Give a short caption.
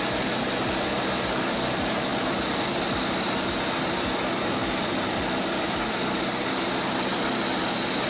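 Electric food chopper running at full speed, its motor whining steadily as the blade grinds shallots, garlic, candlenuts and tomato into a wet spice paste.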